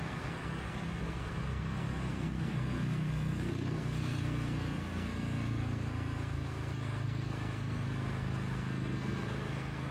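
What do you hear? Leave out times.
BNSF GE C44-9W diesel locomotive engine running under power as it leads a train slowly through the yard.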